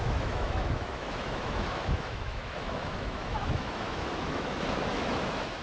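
Small waves washing up onto a sandy shore in a steady hiss, with wind buffeting the microphone in uneven low gusts.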